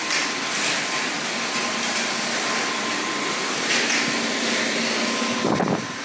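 Steady drone of factory ventilation and machinery, with a thin steady whine above it and a few light clicks. A loud low thump comes about six seconds in, and the drone is quieter after it.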